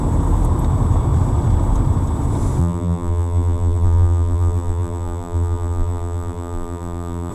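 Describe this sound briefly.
Car driving, heard from inside the cabin.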